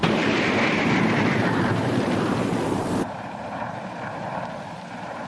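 Jet aircraft noise: a loud rushing roar starts suddenly, slides down in pitch, and cuts off abruptly about three seconds in. A quieter, steady engine drone follows.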